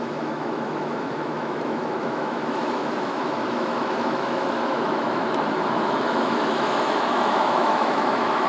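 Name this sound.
car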